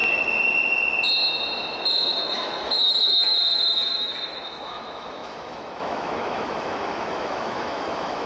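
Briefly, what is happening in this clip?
Referee's whistle blown in a run of long, high blasts, the pitch stepping up after the first, marking full time.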